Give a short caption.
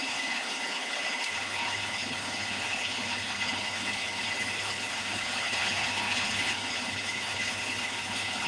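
Milling machine cutting a slot with a four-flute end mill, the spindle and cutter running steadily. A light jet of compressed air hisses as it blows the chips out of the groove so they are not recut.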